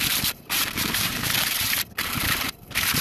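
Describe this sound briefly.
Sanding a steel car wheel: a loud, even scrubbing rasp broken by many short gaps.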